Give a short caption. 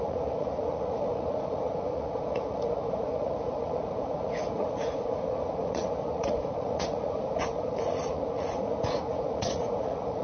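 Steady low room hum with no speech.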